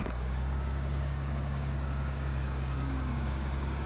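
Caterpillar 814 wheel dozer's diesel engine running steadily as the machine pushes soil with its blade, a low, even drone; about a quarter of a second in the note shifts and drops slightly in level.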